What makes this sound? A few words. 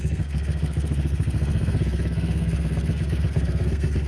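motorcycle exhaust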